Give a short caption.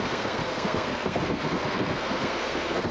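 Outdoor air-conditioner condenser unit running: a steady rush of air from its fan blowing up through the top grille past the microphone, with the compressor running under it.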